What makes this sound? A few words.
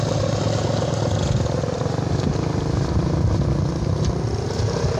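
kite hummer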